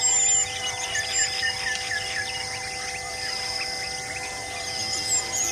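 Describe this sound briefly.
Rural outdoor ambience: small birds chirping in short quick calls over a faint steady hum.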